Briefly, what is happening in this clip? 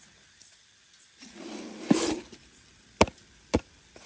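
A clear plastic jar being handled and set down.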